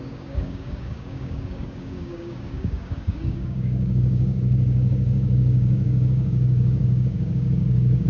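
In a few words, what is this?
motorcycle engine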